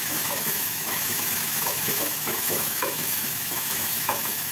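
Onion-tomato masala sizzling in a nonstick saucepan, with a spatula stirring and scraping the pan in several short strokes as coriander powder is mixed into the frying vegetables.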